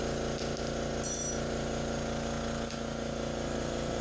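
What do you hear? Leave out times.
Power tool, likely an impact wrench, run in short bursts on the lower control arm bolts.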